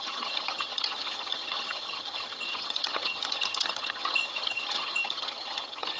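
Mountain bike rattling over a rocky, gravelly singletrack: tyres crunching on loose stones, with irregular sharp clacks and knocks from the bike, the loudest about three and a half seconds in.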